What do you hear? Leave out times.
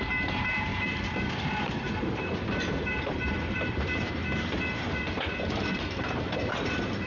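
A train passing close by with continuous rolling noise and a steady high whine.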